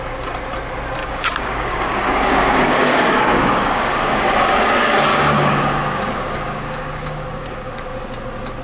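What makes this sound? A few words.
car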